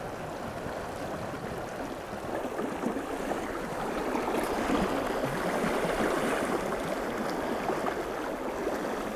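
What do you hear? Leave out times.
A clear, shallow mountain river rushing steadily over a rocky riffle, with a couple of brief knocks.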